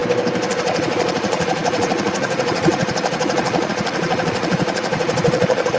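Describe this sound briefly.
Avancé 1504 four-head commercial embroidery machine sewing: a fast, even stitching rhythm over a steady hum.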